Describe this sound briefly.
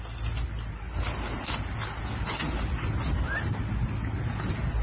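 Small wood campfire burning, with a few sharp snaps and clicks of twigs as sticks are fed and poked into it, over a steady high hiss.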